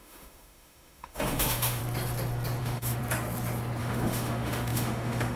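Electric garage door opener running, a steady low motor hum with the door rattling and clicking along its track, starting about a second in and cutting off abruptly just before the end.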